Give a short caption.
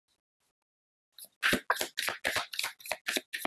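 A deck of tarot cards being shuffled by hand.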